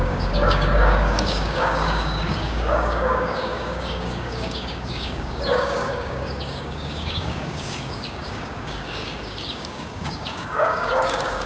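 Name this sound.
cat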